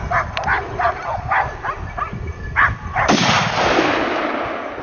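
Hunting dogs barking in short bursts, then a little over three seconds in a single gunshot whose echo rolls on across the valley for about two seconds.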